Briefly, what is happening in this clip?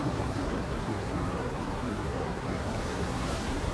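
Heavy surf breaking on a rock breakwater in gale-force wind, a continuous loud roar of waves and wind with a few brief hissing surges of spray.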